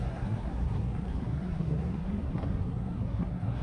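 Steady low outdoor rumble, with a few faint light clicks about half a second, two and a half and three and a half seconds in.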